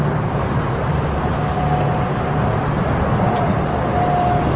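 Steady low background rumble, with a faint thin tone coming and going from about one and a half seconds in.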